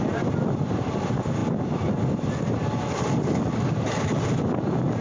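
Passenger train running at speed, heard from aboard the coach: a steady, loud rush of wheels on track with wind buffeting the microphone.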